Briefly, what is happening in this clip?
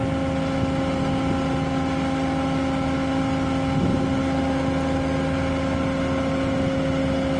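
Bobcat T770 skid steer's Kubota V3800 four-cylinder turbo diesel running steadily, with a steady whine over the engine note.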